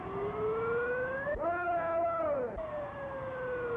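A siren-like wail: one pitch rising for about a second and a half, wavering at its peak for about a second, then falling slowly.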